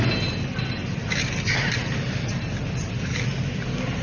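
Steady low hum of hall ambience and recording noise, with a single dull thump just after the start and faint crackling rustles about one and a half seconds in.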